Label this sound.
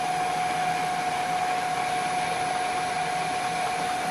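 milling machine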